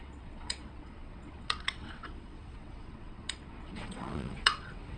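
A few scattered light clicks and taps of a spoon against glass dessert glasses as custard is spooned into trifles, the sharpest one about four and a half seconds in.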